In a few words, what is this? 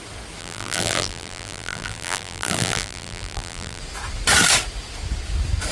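shovel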